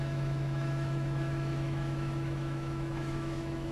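Steady electrical mains hum from an electric guitar rig left idle, with a few faint higher tones fading out about three seconds in.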